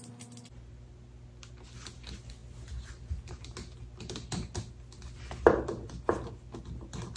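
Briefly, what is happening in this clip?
Small kit parts being handled and fitted together by hand: scattered light clicks and taps, over a faint steady electrical hum.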